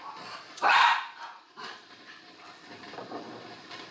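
A dog barks twice, two short, sharp barks about a second apart.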